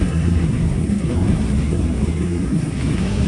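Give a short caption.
Cabin noise of a Boeing 777-300ER on its final approach: a steady deep rush.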